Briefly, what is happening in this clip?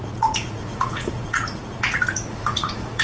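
Water dripping from a bathroom faucet into the sink basin.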